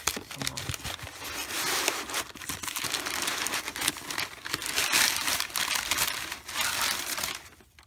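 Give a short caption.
Crumpled packing paper rustling and crinkling as hands dig through a cardboard shipping box.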